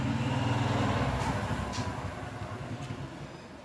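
A motor vehicle's engine hum passes by, swelling about a second in and then fading away. A few faint clicks sound over it.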